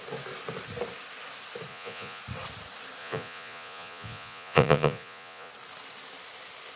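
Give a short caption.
Mushrooms and chopped vegetables sizzling as they fry in a pan, with a steady hiss. A wooden spatula and a spoon knock and scrape against the pan now and then.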